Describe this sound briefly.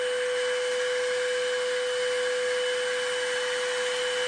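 Vacuum motor running steadily with a constant high whine, pulling air through the drilled holes of an MDF vacuum bed. A few faint knocks as a hand presses on the bed.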